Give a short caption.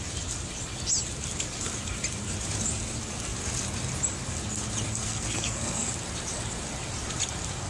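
Small finches, American goldfinches and pine siskins, giving short high chirps and twitters in scattered clusters.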